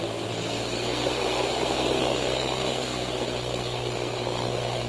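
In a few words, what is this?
aircraft engine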